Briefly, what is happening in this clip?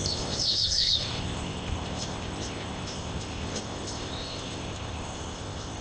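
Small songbirds chirping.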